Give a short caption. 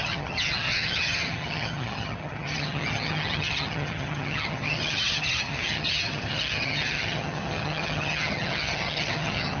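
A large flock of parrots squawking and screeching together, with many harsh calls overlapping without a break.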